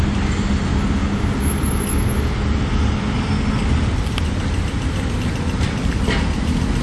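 Steady low rumble of city road traffic, with a steady engine hum that fades out about two and a half seconds in.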